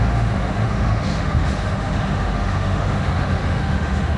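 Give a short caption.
Steady low rumble of passing road traffic, with a heavy vehicle's engine among it.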